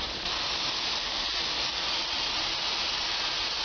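Homemade airbrush spraying a thin coat of thinned oil-based lacquer, a steady hiss of air and spray.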